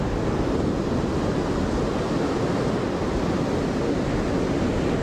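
Steady roar of ocean surf breaking on the beach, with some wind on the microphone.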